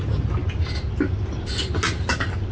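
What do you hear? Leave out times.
Eating at the table: chewing, with small clicks of metal spoons against ceramic plates and bowls.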